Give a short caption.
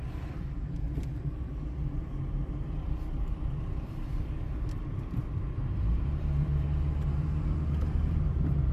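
Steady road and engine noise of a moving car, heard from inside the car, a low drone.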